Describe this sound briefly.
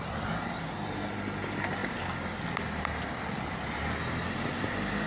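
A motor vehicle drives past.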